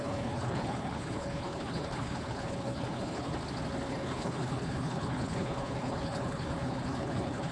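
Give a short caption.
Semi-truck engine and road noise heard inside the cab while cruising at steady speed: a continuous drone with a steady hum.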